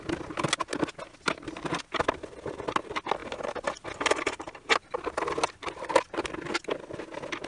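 Screws being backed out of the plastic rear case of a portable ultrasound bladder scanner, heard as a dense, irregular run of small clicks, taps and scrapes as the driver works, the screws come free and the case is handled.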